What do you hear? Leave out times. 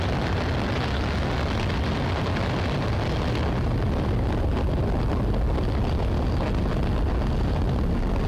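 Passenger train running at speed across a steel truss railway bridge: a loud, steady rumble and clatter of wheels on rails, with wind buffeting the microphone.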